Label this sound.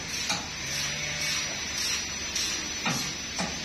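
log loading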